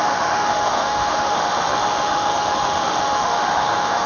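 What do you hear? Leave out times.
Handheld hair dryer running steadily: a loud, even rush of air with a constant whine over it.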